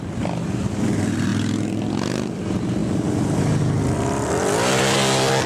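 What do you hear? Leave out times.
A procession of cruiser and touring motorcycles, Harley-Davidsons among them, riding past one after another with a continuous engine rumble.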